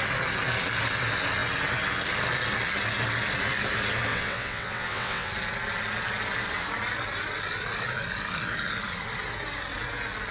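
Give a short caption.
Plaster-spraying machine running steadily, a mechanical noise with a strong hiss.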